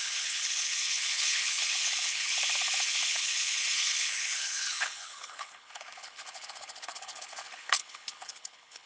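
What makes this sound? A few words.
screwdriver work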